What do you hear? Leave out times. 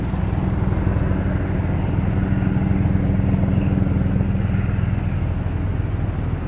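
Sikorsky HH-60 Black Hawk helicopter flying, with the steady beat of its main rotor and the sound of its twin turbine engines.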